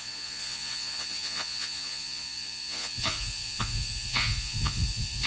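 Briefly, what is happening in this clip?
Freshly cut green logs knocking against each other as they are handled and laid on the forest floor.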